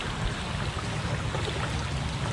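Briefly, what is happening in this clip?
Small waves lapping and washing onto a sandy shore, with wind on the microphone.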